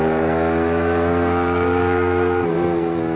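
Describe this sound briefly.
Bored-up Yamaha R15 V3 single-cylinder engine, taken out to 180 cc, accelerating hard under load. Its pitch rises steadily.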